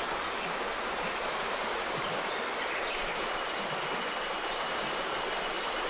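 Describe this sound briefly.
Steady rush of the Azusa River, a clear mountain river, flowing at an even level.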